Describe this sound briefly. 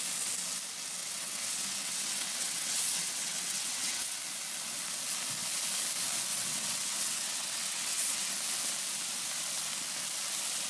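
Chicken strips sizzling steadily on a hot ridged grill pan.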